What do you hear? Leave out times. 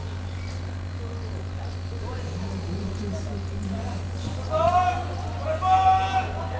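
Football match sound over a steady low hum.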